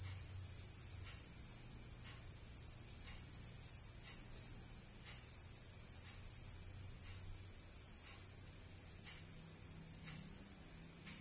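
An insect chirping in high trills, about one a second, over a low steady hum.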